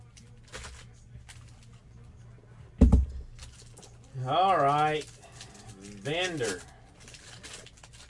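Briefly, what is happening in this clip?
Hands handling a cardboard card box and foil-wrapped trading card packs: scattered light taps, knocks and rustles.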